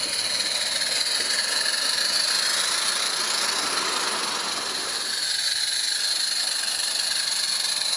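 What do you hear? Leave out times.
Small live-steam garden-railway locomotives running: a steady hiss of steam that swells and fades as the trains pass.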